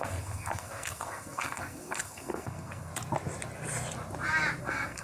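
Close-miked chewing of chicken curry and rice, with wet mouth smacks and clicks coming irregularly several times a second.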